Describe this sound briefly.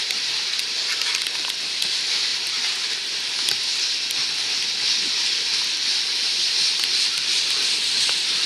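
Steady hiss of falling rain, mixed with the rolling of a passing freight train's covered hopper cars, wheels running over the rails, with many small scattered clicks throughout.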